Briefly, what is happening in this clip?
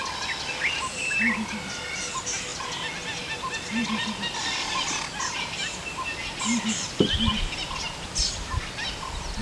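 Several wild birds calling and chirping at once.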